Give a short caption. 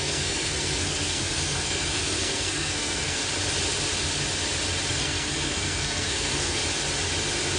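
Cobbler's shoe finishing machine running steadily, its motor and dust extraction giving a constant hum and hiss while a leather sole is sanded against its wheels.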